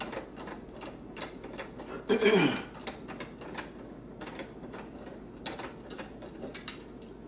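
Threaded PVC pipe union being twisted by hand, its plastic threads giving a run of small irregular clicks and creaks.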